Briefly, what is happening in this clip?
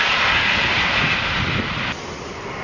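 Italo high-speed electric train passing at speed: a steady rush of wheels and air, with a high whine that slides down in pitch as it goes by. The sound changes abruptly several times between passes.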